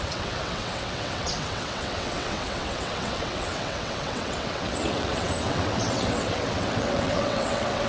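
Steady outdoor background noise with scattered short, high bird chirps. About seven seconds in, a faint steady tone sets in and holds.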